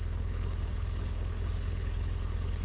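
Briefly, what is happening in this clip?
BMW F800GS parallel-twin motorcycle riding steadily on a wet road in the rain, heard from the bike itself: an even engine drone under heavy low rumble and a wash of wind and wet-road noise, with no change in speed.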